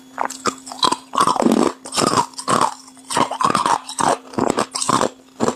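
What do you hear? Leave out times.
Hard clear ice being bitten and chewed close to the microphone.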